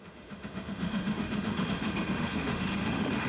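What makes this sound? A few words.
steam locomotive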